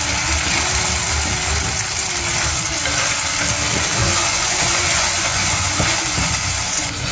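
Ground masala paste and fried onions sizzling in hot coconut oil in a pan, a steady frying hiss, with soft knocks as the paste is stirred.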